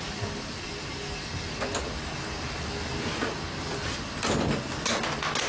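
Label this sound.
shower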